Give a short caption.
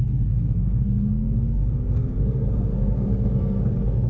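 Turbocharged 408 LS V8 in a drag-race S10 pickup idling steadily.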